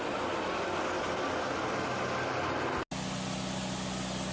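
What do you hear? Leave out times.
Carpet extraction machine running steadily, its vacuum motor making a loud hiss over a low hum.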